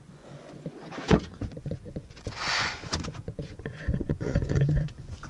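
Handling noise from a Toyota Auris estate's boot floor being closed over the underfloor storage trays: a sharp knock about a second in, a brief rustle, then a run of small clicks and bumps.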